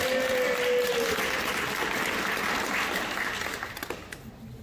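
Audience applauding, a dense patter of many hands clapping that swells about a second in and then fades out over the last second or so.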